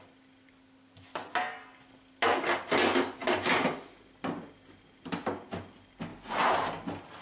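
A series of close knocks and rubbing, scraping handling noises, starting about a second in and coming in irregular bunches.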